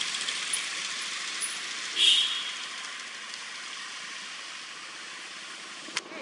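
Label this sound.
outdoor ambience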